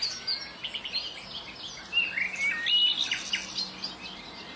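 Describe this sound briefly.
Songbirds chirping and twittering in quick trills, rapid repeated notes and short glides, with a few briefly held whistled notes.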